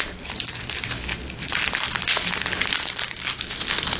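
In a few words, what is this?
plastic wrap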